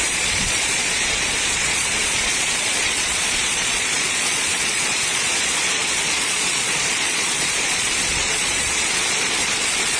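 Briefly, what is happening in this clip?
Waterfall: falling water making a steady, loud rush of spray and splash, unbroken throughout.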